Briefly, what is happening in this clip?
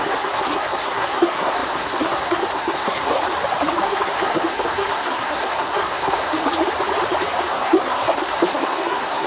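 Creek water flowing steadily, an even rushing and trickling with brief louder splashes now and then.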